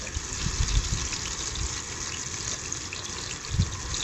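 Walleye pieces frying in olive oil in a pan on a camp stove, a faint steady sizzle, with wind gusting on the microphone near the start and again near the end.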